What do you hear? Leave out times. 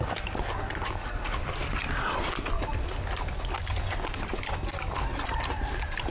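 People chewing and eating grilled pork, close to a clip-on microphone: a run of irregular wet mouth clicks and smacks.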